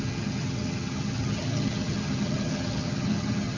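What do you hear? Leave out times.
Stump grinder's engine running steadily with a constant low hum.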